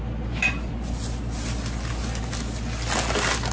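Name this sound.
wrapping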